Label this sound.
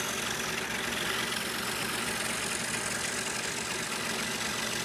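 scroll saw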